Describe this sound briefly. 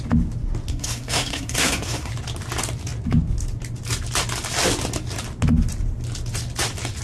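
Plastic-foil trading-card pack wrappers crinkling and tearing open under the hands, with a few dull knocks.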